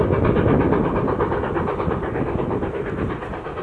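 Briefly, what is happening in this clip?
Steam locomotive 75014 Braveheart, a BR Standard Class 4 4-6-0, working hard up a climb with a train: a steady run of exhaust beats that grows louder as it approaches.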